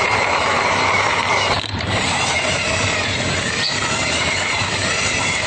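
Hard plastic wheels of a toy truck rolling along a rough concrete wall top under a pushing hand: a steady gritty rolling noise with a brief break about two seconds in.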